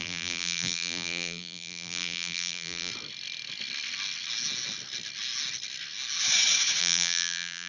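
Fishing reel whirring and ratcheting under load as a hooked bream is played on a bent rod. It grows louder for about a second near the end.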